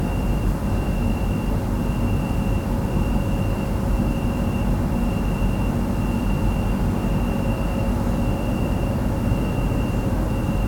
Soundscapes > Urban
Summer Night Ambience – Heat, AC Units, Sparse Traffic
A warm Georgian summer night soundscape with humming air conditioners, distant courtyard noise, and occasional passing cars. Calm, atmospheric, slightly urban. If you’d like to support my work, you can get all my ambience recordings in one pack on a pay-what-you-want basis (starting from just $1). Your support helps me continue creating both free and commercial sound libraries! 🔹 What’s included?
noise, warm, Tbilisi, summer, courtyard, AC, heat, Georgia, city, field-recording, cars, night, traffic, hum